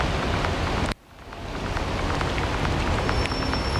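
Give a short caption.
Steady rain falling on a flooded, fast-running river, a continuous hiss over a low rumble.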